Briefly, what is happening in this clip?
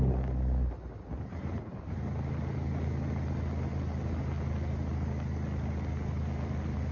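Semi truck engine running steadily while driving, heard in several cut-together stretches.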